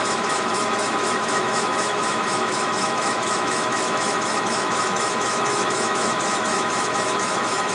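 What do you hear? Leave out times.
Metal lathe running with a steady motor-and-gear whine.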